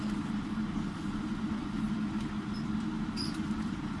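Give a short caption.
Steady cabin noise of a Boeing 777-300 taxiing, heard from inside the cabin: a constant low engine drone under a rushing air noise.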